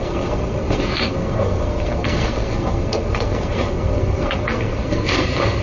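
Scattered faint clicks and small taps, a little stronger about a second in, over a steady low hum.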